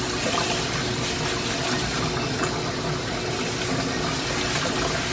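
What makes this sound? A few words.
background noise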